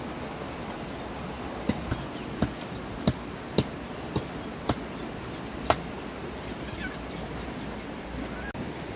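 Macaques moving on a bamboo-slat floor: a string of sharp knocks and taps, about eight in four seconds, over a steady outdoor background.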